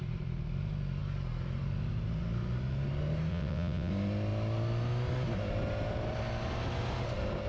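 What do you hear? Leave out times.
Motorcycle engine running under way at a steady speed, with wind and tyre noise.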